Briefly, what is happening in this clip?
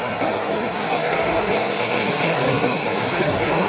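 Bogestra B80D light-rail train pulling into an underground station: the rumble of its wheels on the rails grows louder as it comes out of the tunnel and is loudest as it runs along the platform.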